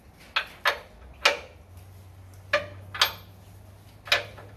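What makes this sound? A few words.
ratchet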